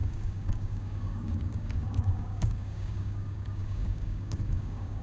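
A handful of sharp, irregular computer keyboard and mouse clicks over a steady low hum.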